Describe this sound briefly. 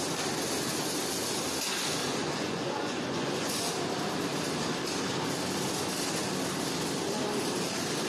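Steady whirring of running machinery.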